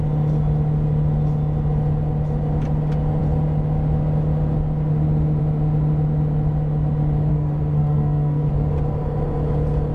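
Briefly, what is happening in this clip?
Mazda Miata's inline four-cylinder engine holding a steady 4,500 rpm or so under light load at about 55 mph, its note unchanging, heard from on the car along with road noise.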